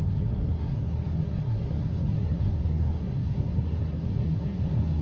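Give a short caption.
Light aircraft's engine and propeller droning steadily in flight, heard inside the cabin: an even, deep hum with no change in pitch or loudness.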